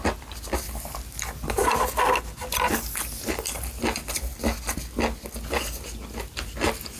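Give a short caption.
Close-miked eating sounds: steady chewing of seaweed-wrapped gimbap with many small wet clicks.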